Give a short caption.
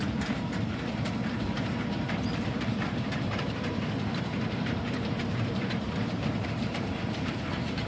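Hitachi Zaxis 210 amphibious excavator travelling on its pontoon tracks: the diesel engine runs steadily under a continuous clanking and clatter of the steel track chains running around the pontoons.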